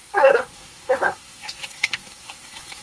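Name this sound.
dog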